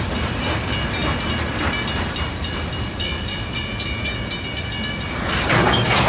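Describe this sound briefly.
Freight train cars (covered hoppers and gondolas) rolling past a grade crossing: a steady rumble with fast wheel clatter over the rails.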